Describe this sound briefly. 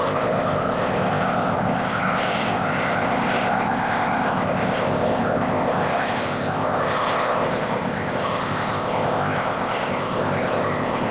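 A jet airliner's underwing turbofan running on the ground, a low rumble with a thin whine.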